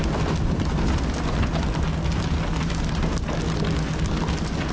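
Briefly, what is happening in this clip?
Steady rush of wind and water splashing along a fishing boat's hull, with the boat's engine giving a low, even hum underneath.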